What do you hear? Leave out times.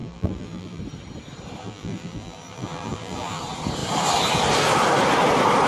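Turbofan of a Northrop Grumman X-47B unmanned flying-wing jet coming in to land on an aircraft carrier deck.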